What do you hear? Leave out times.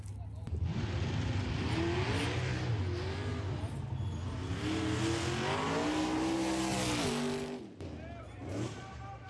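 Race car engine revving hard.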